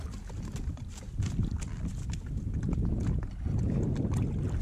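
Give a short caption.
A kayak being paddled, with scattered knocks and splashes from the paddle and the plastic hull, over a steady low rumble of wind on the microphone.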